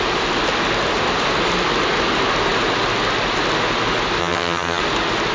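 Steady, loud rushing noise without words, unchanging throughout, with no clear beat or tone.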